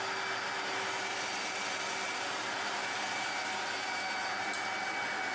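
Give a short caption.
Portable carpet extractor's vacuum motor running steadily while a Rotovac rotary extraction wand spins over the carpet with the water off, so only suction is extracting.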